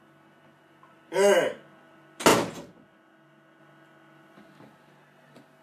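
A short shout with falling pitch, then about a second later a sharp thump of a thrown sandal hitting. A mini fridge hums steadily underneath.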